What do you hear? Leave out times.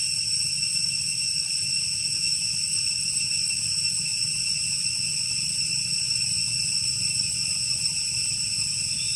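A steady chorus of insects: several high-pitched tones held without a break, over a low hum.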